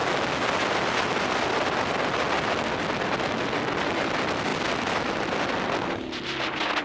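Quad (ATV) engine running hard as it climbs a sand dune, mostly buried under heavy wind buffeting on the microphone. About five and a half seconds in, the wind noise drops and the engine's pitched drone comes through.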